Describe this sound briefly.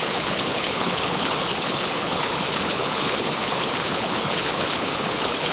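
Rain falling steadily, an even hiss that holds at one level throughout.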